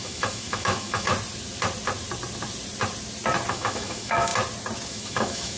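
Spoon knocking and scraping against the pot while stirring flour into butter-softened vegetables to cook a roux: irregular light clicks, about two a second.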